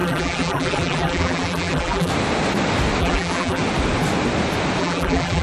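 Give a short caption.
Steady rushing noise of sea surf and wind.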